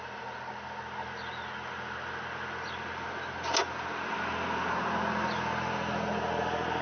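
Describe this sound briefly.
Electric starter of a Massey Ferguson 8 garden tractor's 8 hp Tecumseh engine cranking without the engine catching: two short bursts.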